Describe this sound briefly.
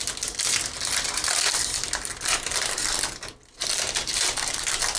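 Foil wrapper of a Panini Prizm trading-card pack crinkling as it is torn open by hand.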